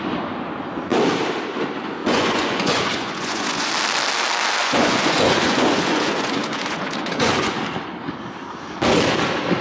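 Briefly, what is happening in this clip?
Aerial fireworks shells bursting in quick succession, a near-continuous run of loud bangs and crackle.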